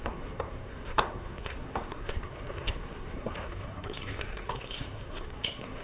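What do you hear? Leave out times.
Close-miked mouth sounds of a person chewing hand-fed mouthfuls of rice, with many short, sharp, wet clicks and smacks of the lips and tongue over a steady low hum.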